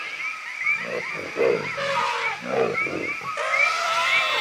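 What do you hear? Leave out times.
Wild-animal jungle sounds.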